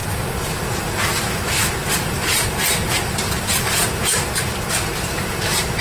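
Gloved hands rubbing a cloth over a 3D-printed plastic skull, wiping off excess dark paint wash: a series of short, irregular rubbing and rustling strokes, starting about a second in and stopping shortly before the end.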